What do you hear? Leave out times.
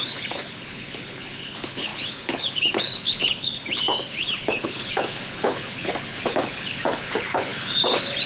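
Farmyard ambience: small birds chirping and chickens clucking over a steady low hum.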